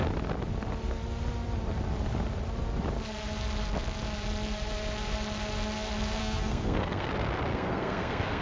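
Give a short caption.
DJI quadcopter drone's motors and propellers buzzing, picked up by the drone's own microphone along with wind noise.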